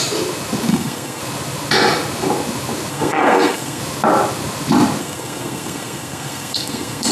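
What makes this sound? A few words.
screwdriver parts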